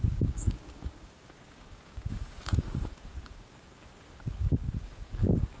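Irregular low rumbles and thumps on the microphone of a handheld camera, coming in three clusters, with one sharp click about halfway through.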